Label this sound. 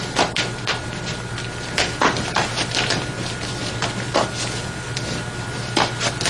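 nunchaku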